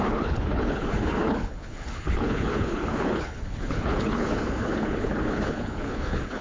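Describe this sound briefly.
Wind rushing over the microphone and the rumble of a downhill mountain bike's tyres rolling fast over a dirt trail, dipping briefly several times.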